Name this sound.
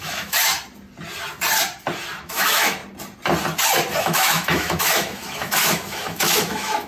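hand plane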